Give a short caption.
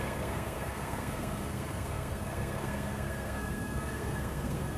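Airbus AS350 A-Star helicopter heard from inside the cockpit: turbine and rotor running steadily, a low drone with a thin, steady high whine over it.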